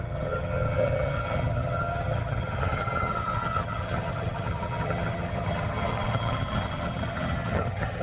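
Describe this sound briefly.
Turbocharged LS V8 of a fourth-generation Camaro, heard from inside the cabin: a steady rumbling idle.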